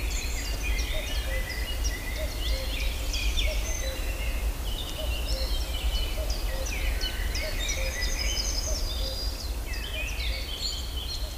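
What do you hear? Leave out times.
Several songbirds singing and calling over one another.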